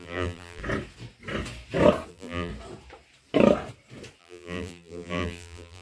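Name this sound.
pig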